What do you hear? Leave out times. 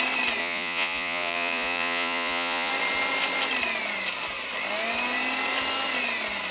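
Electric mixer grinder with a stainless steel jar running continuously, grinding soaked almonds, cardamom and hot water into a coarse paste. Its pitch rises and falls a few times.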